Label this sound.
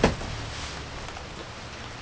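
knock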